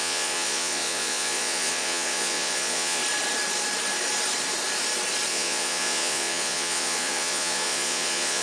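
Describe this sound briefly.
Steady jet-turbine whine and rushing hiss from a parked C-5 Galaxy cargo aircraft, with several high, unchanging tones.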